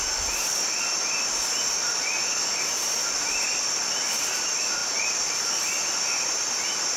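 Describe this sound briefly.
Insect chorus.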